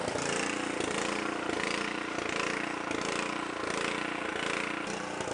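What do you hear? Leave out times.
1986 Troy-Bilt rear-tine tiller's gasoline engine running steadily, with the tines turning on the freshly repaired PTO and tine gear assembly.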